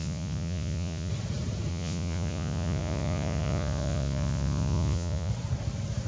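A motor vehicle's engine running nearby, a low pulsing rumble that grows louder toward about four and a half seconds in and eases off near the end.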